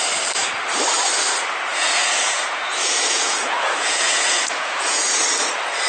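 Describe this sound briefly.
Footsteps on a dry, leaf-strewn dirt trail.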